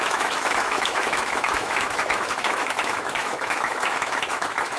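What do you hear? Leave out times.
Audience applauding: many people clapping at once, starting suddenly and holding steady.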